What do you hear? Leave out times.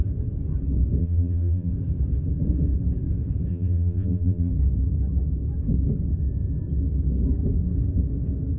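Steady low rumble of a KTX-Sancheon train running along the track, heard from inside the passenger cabin.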